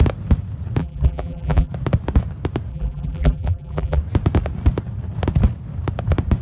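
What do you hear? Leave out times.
Professional fireworks display: aerial shells bursting in a rapid, unbroken barrage of bangs and cracks over a deep rumble.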